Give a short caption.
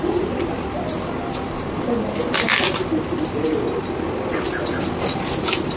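Kitchen knife peeling a piece of pumpkin by hand.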